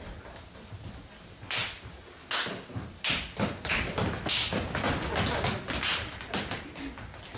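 A run of about a dozen irregular sharp thuds and slaps, starting about two seconds in and dying away after about four and a half seconds: performers' bodies and feet hitting a stage floor during physical movement.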